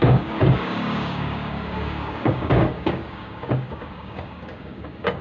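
Plastic top panel of an LG twin-tub washing machine being pushed and slid to open it: a handful of sharp plastic knocks and clunks, with a scraping rustle for a second or so after the second knock and two quick knocks near the end.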